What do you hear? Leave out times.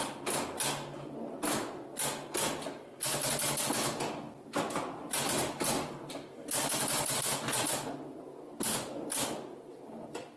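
Bally Six Sticks electromechanical pinball machine (1965) in play: rapid clusters of sharp mechanical clacks from its solenoids, relays and score reels as the ball is struck.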